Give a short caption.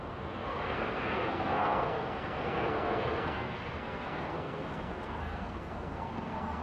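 Jet engines of an Embraer E175 regional airliner landing.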